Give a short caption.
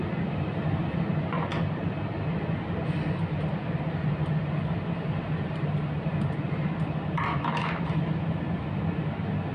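A steady low hum and rumble of background noise, with a few short clicks and rattles of wires being handled and pushed into a contactor's terminals.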